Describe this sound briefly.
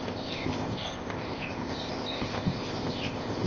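Garden birds chirping and singing.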